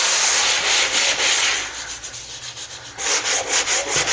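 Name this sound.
sanding block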